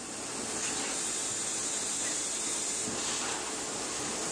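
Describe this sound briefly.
Automated drip-chamber assembly machine running in cycles.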